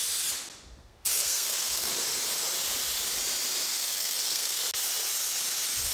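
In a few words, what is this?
spray gun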